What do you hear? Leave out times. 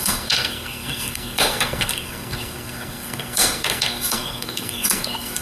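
Carving knife slicing chips off a wooden blank: about a dozen sharp, irregular cuts and snaps.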